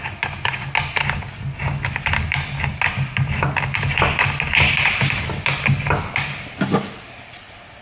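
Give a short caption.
Ratchet clicking rapidly as the nut at the top of a coil-spring strut is run down, in two long spells with a short pause between them.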